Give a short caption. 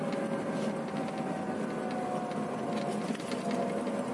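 Cabin noise inside a Scania coach cruising on a highway: a steady drone of engine and road noise, with scattered rattles and clicks from the interior and a faint whine that slowly shifts in pitch.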